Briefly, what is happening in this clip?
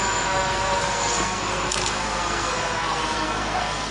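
Large mobile crane's diesel engine revving under load as it lowers a precast concrete culvert section.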